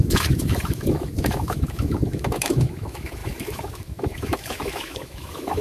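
Gill net being hauled by hand into a small boat: irregular splashes, drips and knocks against the hull, with wind rumbling on the microphone.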